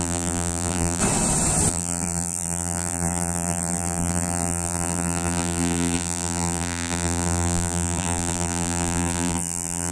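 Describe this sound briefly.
Diesel engine of a flatbed transporter truck running steadily, with a few short hisses.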